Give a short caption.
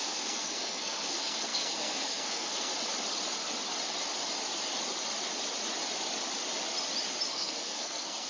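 Shallow rocky river rushing over boulders and spilling over a low stone weir.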